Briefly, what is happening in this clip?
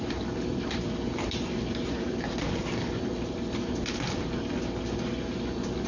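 Metal kitchen tongs clicking and clacking against king crab legs and a stainless steel pot as the legs are turned, a handful of sharp clicks over a steady low hum.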